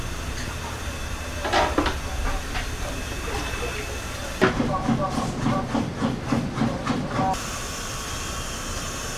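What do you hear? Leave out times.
Busy kitchen sounds.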